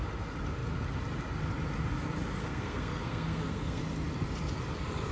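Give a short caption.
Diesel engine of a Kobelco crawler excavator running, mixed with passing street traffic and motorcycles.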